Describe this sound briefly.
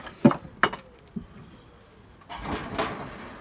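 Kiln-dried hardwood logs being handled and laid onto a small fire in a steel wood burner. There is rustling.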